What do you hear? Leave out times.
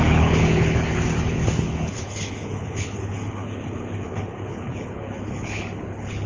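A motor vehicle engine running.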